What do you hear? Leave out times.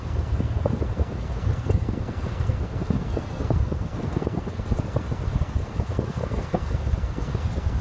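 Cab interior of a 2012 Volvo VNL semi truck driving at highway speed: a steady low drone from the engine and driveline, with road and wind noise over it.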